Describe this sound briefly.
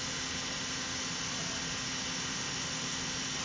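INDEX ABC CNC lathe running: a steady machine hum with several high, steady whining tones over it.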